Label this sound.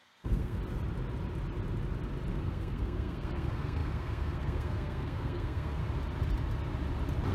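car interior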